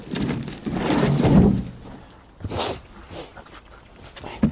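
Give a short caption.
Hands digging through compost in a potato pot: irregular rustling and scraping of soil, with a few dull thuds.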